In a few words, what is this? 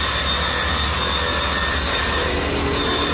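pressure washer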